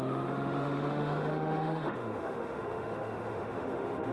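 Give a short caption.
Touring motorcycle engine running at road speed over wind and road noise.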